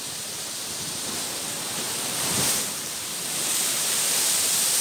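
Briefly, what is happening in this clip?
Heavy ocean surf breaking over shoreline rocks, a continuous wash of churning foam.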